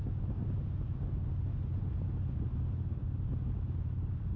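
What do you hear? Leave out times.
Car being driven: steady low engine and road rumble.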